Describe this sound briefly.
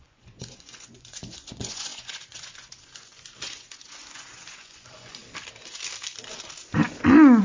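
Clear plastic cover film on a diamond painting canvas crinkling and rustling on and off as a hand smooths it flat.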